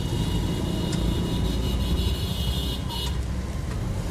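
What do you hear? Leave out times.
Road traffic rumbling steadily.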